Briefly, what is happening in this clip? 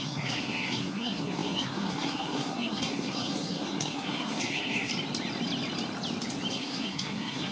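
Many birds chirping and calling in a dense, continuous chorus over a steady low background rumble.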